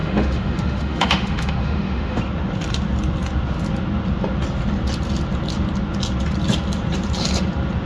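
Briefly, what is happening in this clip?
Foil trading-card pack crinkling as it is torn open.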